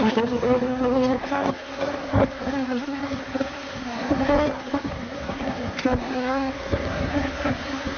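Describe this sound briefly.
Loud, steady buzzing of a swarm of Africanized ("killer") honey bees, agitated and defensive as their hive in a metal pipe is torn open. A few knocks from the handling come through over the buzz.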